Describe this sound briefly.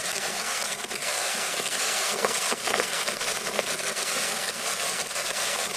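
Storm surf breaking and washing up the shore in a steady, dense rush, with wind gusting on the microphone.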